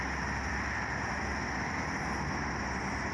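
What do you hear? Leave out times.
Steady outdoor background noise with a low rumble and a constant high hiss. No single event stands out.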